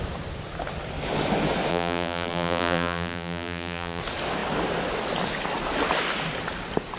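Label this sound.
waves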